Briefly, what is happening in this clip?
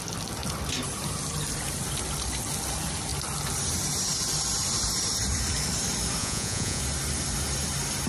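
Beach foot shower running: water spraying from the tap of a steel shower post onto a foot and splashing on the slatted platform as sand is rinsed off.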